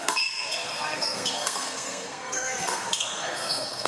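Pickleball paddles striking a plastic ball in a rally: several sharp pops, some followed by a brief high-pitched tone, echoing in a large gym, with voices behind.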